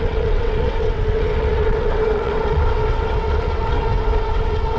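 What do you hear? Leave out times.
Electric bike motor whining steadily at a constant pitch while riding, over a heavy low rumble of wind on the microphone.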